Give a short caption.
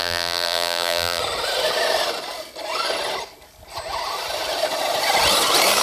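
Electric motor and geared drivetrain of a radio-controlled truck whining as it drives through mud, the pitch rising and falling with the throttle.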